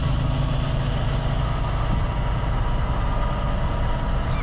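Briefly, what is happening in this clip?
Volvo FM4 truck's diesel engine running under way.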